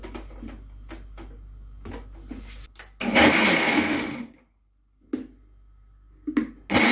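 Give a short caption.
Countertop jug blender mixing a milk and chia-seed shake.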